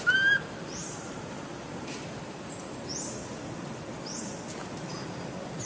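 Outdoor ambience with short, high bird chirps every second or two over a steady low background hiss. One louder, short pitched call comes about a third of a second in.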